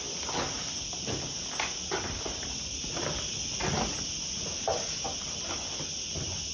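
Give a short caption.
Footsteps scuffing and crunching on grit and gravel over a concrete floor, irregular and scattered, over a steady, high-pitched chorus of insects.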